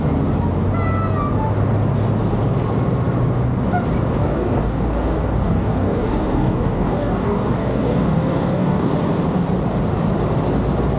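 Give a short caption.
Road traffic: a steady rush of engine and tyre noise.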